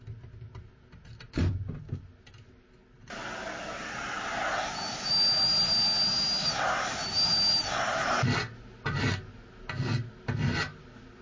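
Hand deburring tool scraping the inside edge of an aluminium port welded onto a radiator's side tank, in several short strokes near the end. Before that, from about three seconds in, a loud steady rushing noise with a high whine runs for about five seconds and stops abruptly.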